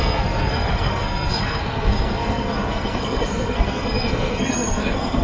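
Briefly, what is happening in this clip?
Train running past, a steady deep locomotive rumble.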